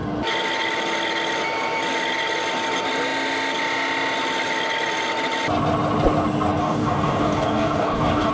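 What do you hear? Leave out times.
Laser cutter running as it cuts plywood: the motors driving the head and gantry over a steady hum.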